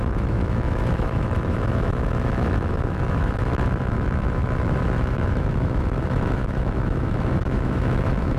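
Yamaha R15 V2's 150 cc single-cylinder four-stroke, four-valve engine running steadily under load at highway speed, with wind rushing over the microphone.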